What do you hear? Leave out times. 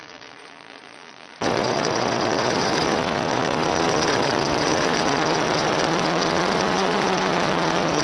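Small FPV quadcopter's motors in flight, heard as a drone whose pitch rises and falls with throttle, buried in loud hiss from the analog video link.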